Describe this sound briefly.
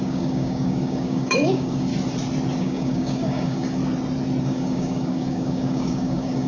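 A steady low hum in the room.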